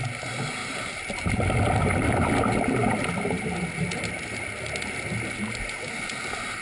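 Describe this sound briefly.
Scuba regulator exhaust bubbles from the diver's own breathing, heard underwater.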